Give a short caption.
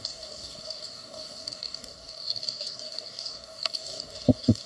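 Underwater sound heard through a camera housing.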